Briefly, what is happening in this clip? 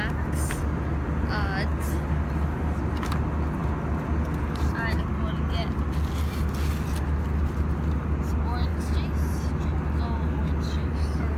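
Steady, loud low drone of a jet airliner cabin in flight, with a faint murmur of passengers' voices and a few light clicks and rustles.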